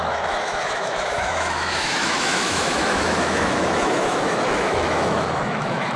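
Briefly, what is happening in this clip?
Jet roar from a Blue Angels F/A-18 Hornet's twin turbofan engines as the jet climbs overhead.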